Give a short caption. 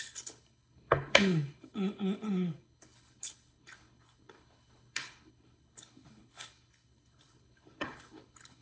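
Close-miked eating sounds: wet chewing and lip smacks, heard as scattered clicks.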